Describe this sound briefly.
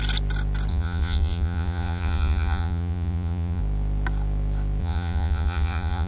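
A tit inside a nest box scratching and rustling in its nest of moss and grass, working the material into shape while building the nest. It comes in about five short bouts of dry scraping.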